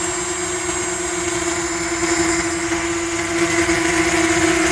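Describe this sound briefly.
Hubsan Zino Mini SE quadcopter hovering on orange Master Airscrew propellers, with a steady propeller hum.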